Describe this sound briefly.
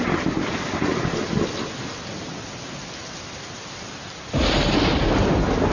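Steady rain with thunder rolling through it several times.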